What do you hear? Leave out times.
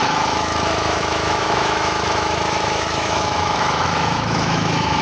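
Small portable petrol generator, the one that powers an electrofishing stunner, running steadily at a constant speed.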